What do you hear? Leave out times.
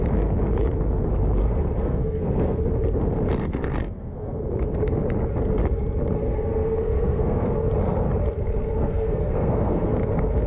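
Wind buffeting the microphone of a camera on a moving bicycle, with a steady hum underneath and a few short knocks as the bike rolls over bumps in the path.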